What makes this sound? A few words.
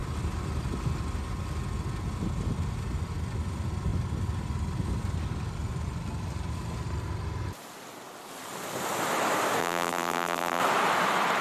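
vehicle, waves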